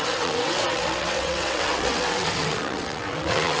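Super late model dirt race car's V8 engine running hard on a time-trial lap, its pitch wavering through the turns and rising near the end.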